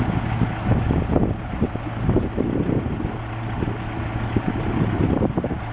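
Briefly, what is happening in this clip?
Caterpillar C12 diesel engine of a Kenworth T800B dump truck running steadily while the hydraulic hoist raises the dump bed.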